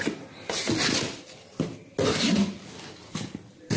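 Cardboard packaging and a plastic sheet being handled as a fan's box is opened: a few bursts of scraping and rustling with short pauses between.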